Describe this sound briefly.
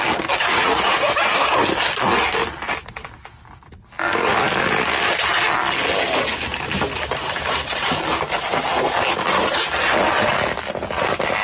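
Inflated latex modelling balloons rubbing, squeaking and creaking against hands as a chain of balloon bubbles is stretched and twisted.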